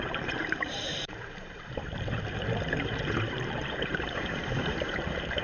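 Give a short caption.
A scuba diver breathing through a regulator underwater.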